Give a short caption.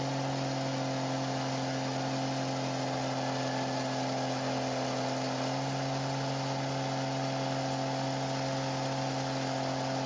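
Mega truck engine held at high revs with the wheels spinning in deep mud while the truck is stuck. The pitch stays nearly steady.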